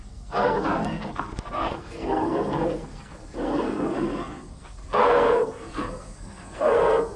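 Tiger cub calling: a series of short, harsh growling calls about a second apart, the last two the loudest.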